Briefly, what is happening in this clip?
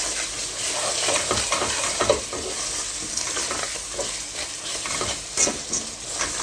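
Onion and spice masala sizzling in oil in a steel pot while a metal spoon stirs and scrapes it, with frequent irregular clicks of the spoon against the pot. The masala is being fried (bhunna) with ground spices and garlic-ginger paste.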